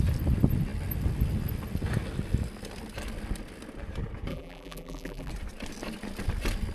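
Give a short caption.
Mountain bike being ridden over a rocky trail: a low rumble of tyres and air that swells and fades, with scattered clicks and rattles from the bike on rough ground.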